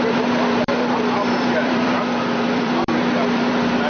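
Loud ambient sound beside a standing passenger train at its open door: a steady rushing noise with a constant low hum, faint voices of people nearby, and two brief breaks about a second in and near three seconds in.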